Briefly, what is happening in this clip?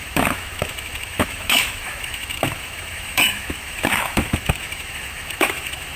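Sword blows landing on shields in a sparring bout.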